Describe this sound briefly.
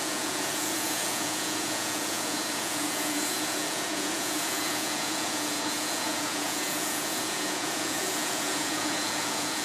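Apollo HVLP turbine blowing air through the hose and 7700 spray gun while paint is sprayed, a steady rushing hiss with a faint high whine.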